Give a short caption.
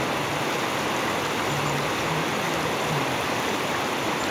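Fast, shallow river running over rocks: a steady, unbroken rush of flowing water.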